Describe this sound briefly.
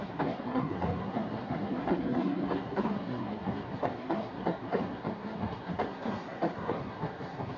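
Electric multiple-unit suburban local train running in past the platform, its wheels clattering in a steady clickety-clack over the rail joints. The sound fades gradually as the train slows on arrival.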